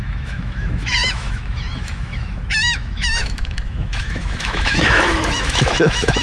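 Birds calling in short, repeated honking squawks, scattered at first and then in a fast run of about four a second near the end. Around five and a half seconds in comes a splashing burst, the loudest sound here, as a released speckled trout thrashes at the surface.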